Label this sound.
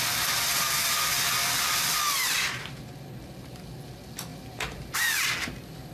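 electric screwdriver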